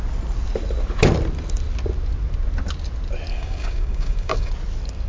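Car keys jangling and turning in the key-operated bonnet lock behind the grille badge of a Ford Tourneo Connect. A sharp clunk about a second in is the latch letting go, followed by a few lighter clicks and knocks as the bonnet is raised.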